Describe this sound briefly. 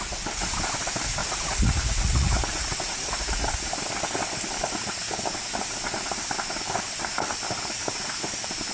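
Distant crackling of a slash-and-burn jhum fire: many small, irregular pops.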